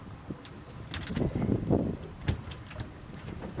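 Steady low rumble of wind and the boat, with several sharp knocks and clicks and a louder scuffling stretch about one and a half seconds in, as the line is worked free from the cobia on the fibreglass deck.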